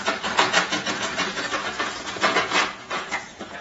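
Box cutter scratching and slicing through packing tape on a cardboard box: quiet, irregular scrapes, with louder bursts of scratching about half a second and two and a half seconds in.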